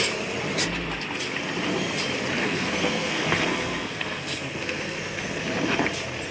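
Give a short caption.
Heavy tanker truck's diesel engine running steadily under load as it crawls over rough rocky ground, with scattered sharp knocks and clanks.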